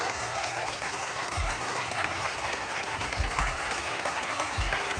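A crowd applauding steadily, with a few short low thumps underneath.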